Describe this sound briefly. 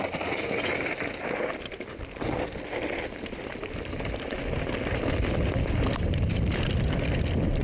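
Specialized Big Hit downhill mountain bike ridden fast down a gravel track: a steady rush of wind on the camera microphone and tyres on loose gravel, with occasional sharp knocks and rattles from the bike.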